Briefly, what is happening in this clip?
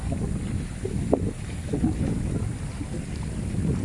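Wind buffeting the microphone as a steady, uneven low rumble, with scattered light clicks and scuffs from walking over rock.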